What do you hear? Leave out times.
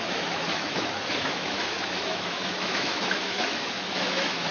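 Steady rushing wash of swimming-pool water, with faint voices of bathers in the background.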